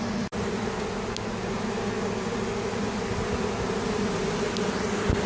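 A mass of honey bees buzzing in a steady, continuous hum around a hive box and barbecue lid, with a brief dropout about half a second in and a light knock near the end.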